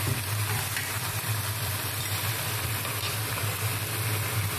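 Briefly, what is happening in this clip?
Chicken and potato chunks frying with a steady sizzle in a pan of spice paste while a metal spoon stirs them, scraping now and then, over a steady low hum.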